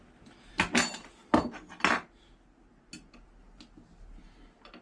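Metal tool parts being handled while a quarter-inch bit is fitted to a trim router: a few sharp metallic clinks about a second in and again around two seconds, then only faint light taps.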